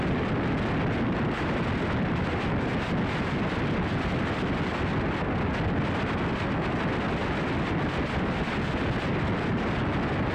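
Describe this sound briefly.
Loud, steady wind rush buffeting the phone's microphone while riding a motorcycle.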